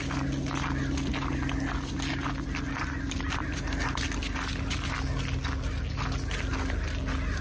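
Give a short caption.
Footsteps crunching on a gravel path strewn with dry leaves, with dogs moving about close by, over a steady low hum.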